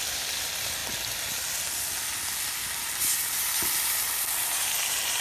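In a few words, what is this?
frying pan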